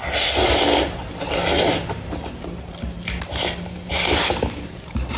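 A person slurping instant cup noodles off chopsticks: two long, loud slurps in the first two seconds, then several shorter slurps.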